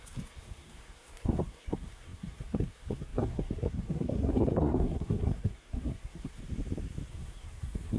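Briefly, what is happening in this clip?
Wind buffeting the microphone in irregular low gusts and thumps.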